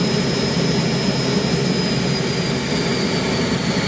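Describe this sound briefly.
Turbomeca gas turbine engine running on a ground-test run: a loud, steady high whine over a rumble.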